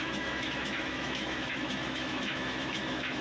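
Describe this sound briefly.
A 26 hp 'Kala' horizontal diesel engine with a large flywheel running steadily under belt drive. It makes a continuous dense mechanical clatter, with a thin steady whine, from the engine and its belt, pulleys and line shaft.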